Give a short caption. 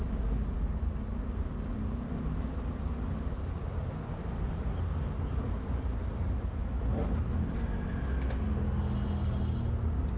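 Steady low rumble like background road traffic.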